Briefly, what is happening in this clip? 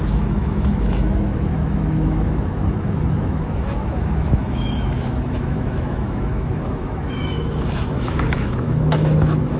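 Crickets trilling in a steady, continuous high-pitched drone.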